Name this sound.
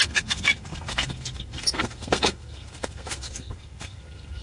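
shipping crate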